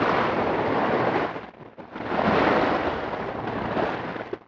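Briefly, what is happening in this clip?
Ocean waves crashing on a beach, played through a tape-saturation distortion and a low-pass filter so that they sound like audio off an old VHS tape.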